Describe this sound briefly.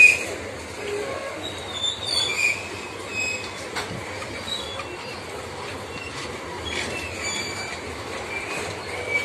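Loaded steel grain hopper wagons of a long freight train rolling slowly past at reduced speed, over a steady rumble. The wheels give short high-pitched squeals again and again, with scattered clanks and knocks.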